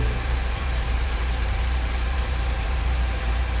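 A steady low hum with a faint hiss underneath, unchanging throughout.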